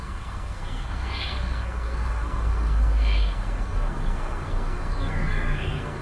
putscheid, town center, siesta silence
In the center of the town at siesta time. Passengers walking by on the footwalk - a distant dog barking, overall birds, a door - a car vanishing in the valley - a boy with a dog.
Putscheid, Ortszentrum, Mittagsruhe
Im Zentrum des Ortes zur Mittagszeit. Leute laufen auf einem Fußweg vorbei - in der Ferne bellt ein Hund, Vögel überall, eine Tür - ein Auto verschwindet im Tal - ein Junge mit einem Hund.
Putscheid, centre-ville, le silence à l’heure de la sieste
En centre-ville à l’heure de la sieste. Des piétons marchent sur le trottoir – un chien aboie dans le lointain, des oiseaux partout – une voiture qui part en direction de la vallée – un enfant avec un chien
Project - Klangraum Our - topographic field recordings, sound objects and social ambiences
4 August 2011, 19:22